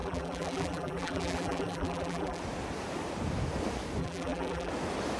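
Steady rush of open water with wind buffeting the microphone, as heard from a boat. Low gusts of wind swell about three seconds in and again near the end.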